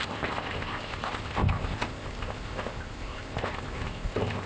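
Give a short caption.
Scattered small clicks and knocks from an angler handling fishing gear in a plastic kayak.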